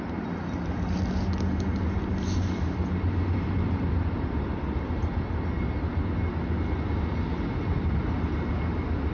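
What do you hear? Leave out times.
Slow-moving freight train rolling past: a steady low rumble of the train on the rails.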